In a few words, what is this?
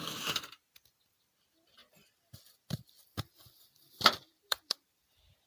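knocks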